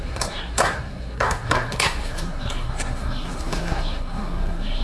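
Small sharp clicks and taps of a screwdriver and fingers working screws and parts on the front end of a die-cast metal model car, with several crisp clicks in the first two seconds and softer ones after.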